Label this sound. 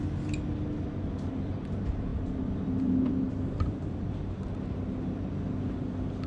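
engine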